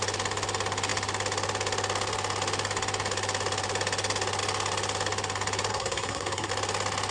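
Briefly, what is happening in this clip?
Film projector running, a continuous mechanical whirr with a strong, steady low hum.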